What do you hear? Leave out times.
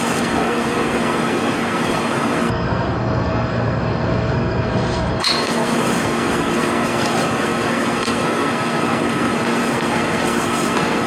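A few sharp wooden clacks as a kendama ball lands in the cups or on the spike.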